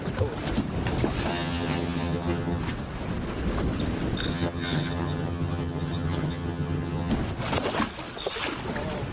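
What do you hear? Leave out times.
Wind buffeting the microphone on an open boat at sea, over water lapping against the hull, with scattered knocks.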